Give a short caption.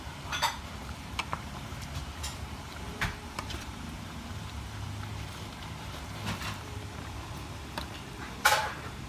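Wooden spoon stirring a pot of coconut milk and taro leaves at the boil, clicking and scraping against the metal pot in irregular strokes.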